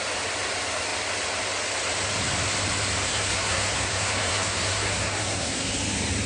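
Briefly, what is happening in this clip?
Pressure-washer pump unit and Therma Tech hot-water boiler running together at full pressure: a steady low hum over a rushing hiss.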